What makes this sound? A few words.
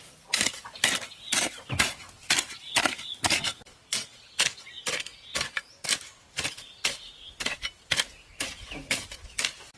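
hoe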